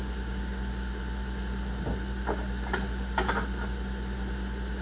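Steady low electrical hum with four light clicks and taps of small parts or tools being handled, between about two and three and a half seconds in.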